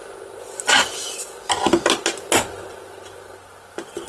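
A handful of light metallic clicks and taps as the parts of a cabin-door lock mechanism (lever plate, spring and follower hub) are moved by hand and prodded with a screwdriver, the sharpest click about halfway through.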